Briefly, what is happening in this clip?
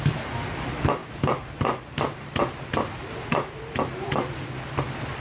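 Knife chopping garlic cloves on a cutting board.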